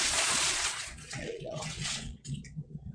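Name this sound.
plastic packaging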